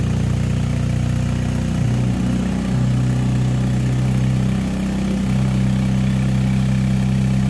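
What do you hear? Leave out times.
Homebuilt air compressor made from a converted engine, running steadily at idle with a low hum.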